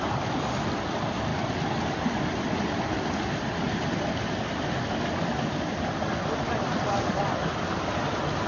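Shallow creek water rushing over rocks and spilling down a small cascade, a loud, steady rush.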